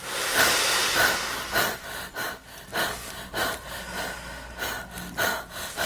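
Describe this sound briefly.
A man blowing hard into a large plastic bag by mouth.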